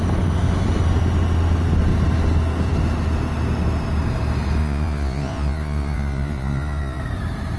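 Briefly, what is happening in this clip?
Motorcycle engine running under way, with a steady low rumble of wind on the microphone.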